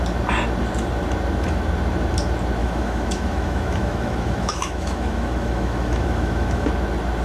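Close-up eating sounds: a bite into a slice of unripe green mango topped with sardines and chili, then chewing, with a few short sharp clicks and crunches, the sharpest just before the middle. Under them runs a steady low machine hum, the loudest sound.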